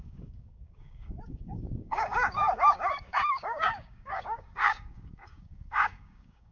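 Dogs barking and yelping in a dominance scuffle: a quick run of high-pitched barks and yelps lasting a couple of seconds, then four single sharp barks. The scuffle is posturing, not a real fight.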